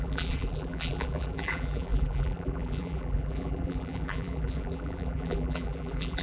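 Eating sounds: soft squishing of rice and curry mixed by hand, with several sharp clicks of a steel spoon against a steel serving bowl scattered through, over a low steady hum.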